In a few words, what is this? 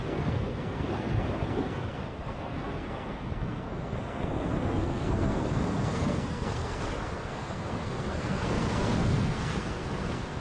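ocean waves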